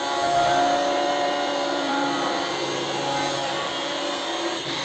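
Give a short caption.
Angle grinder with a thin abrasive cutting disc running and cutting through steel sheet. Its whine keeps rising and falling in pitch over a steady gritty noise.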